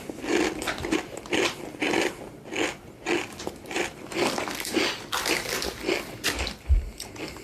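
Walkers MAX ridged potato crisps being bitten and chewed with the mouth close to the microphone: a quick, uneven run of crunches, several a second.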